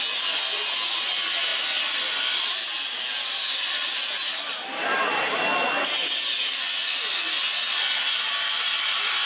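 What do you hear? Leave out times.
Angle grinder cutting through a steel mesh fence.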